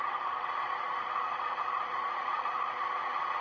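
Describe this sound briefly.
Sound-decoder diesel engine sound of an FS D345 locomotive, sampled from a real D345, running steadily through the small speaker of a Roco model locomotive, thin and without deep bass.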